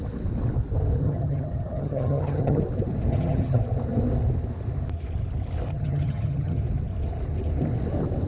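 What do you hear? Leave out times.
Wind buffeting the microphone over water rushing and splashing along the hull of a one-person outrigger canoe (OC-1) surfing downwind swells, loud and steady.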